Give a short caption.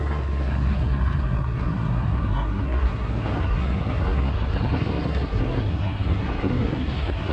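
Race car engine running hard at track speed, heard on board with heavy wind rush over the microphone.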